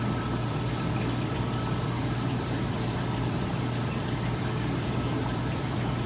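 Running saltwater aquarium: a steady low pump hum with water trickling through the filtration and faint scattered drips.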